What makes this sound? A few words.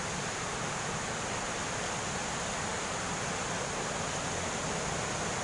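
stream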